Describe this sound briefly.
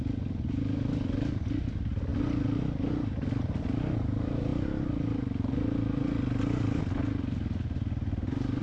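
450 cc four-stroke enduro dirt bike engine running at a fairly steady, part-open throttle, with small rises and dips in engine speed. Short clattering knocks from the bike run through it.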